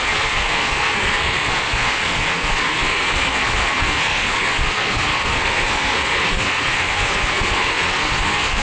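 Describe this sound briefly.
High-speed film slitting and rewinding machine running steadily: an even, unbroken hiss with no rhythm or changes.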